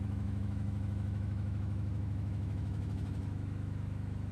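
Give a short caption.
Heavy truck's diesel engine running steadily at low revs as it slowly tows a loaded low-loader trailer.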